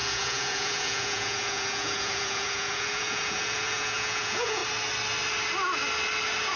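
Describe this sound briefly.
Shop vacuum running steadily with its motor hum as it cleans a rusty truck cab floor.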